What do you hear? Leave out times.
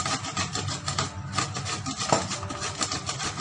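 Raw pumpkin being grated on a flat stainless-steel hand grater: rapid, repeated rasping strokes of the flesh scraping over the metal teeth, with a few short pauses between bouts.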